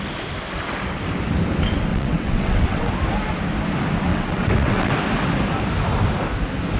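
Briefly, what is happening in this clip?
Lake Michigan waves washing on a sandy shore, mixed with wind on the microphone.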